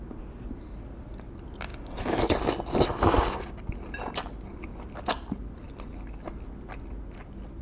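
A person slurping spicy Korean fire noodles in a loud stretch about one and a half seconds in, lasting nearly two seconds. This is followed by wet chewing with a few sharp lip-smacking clicks.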